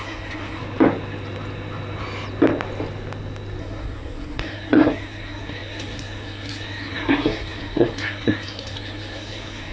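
Hand squishing a raw fish fillet into a wet spice-and-garlic marinade in a glass bowl: soft, short wet squelches every second or two over a low steady hum.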